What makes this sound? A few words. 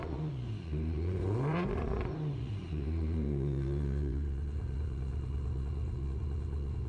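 car engine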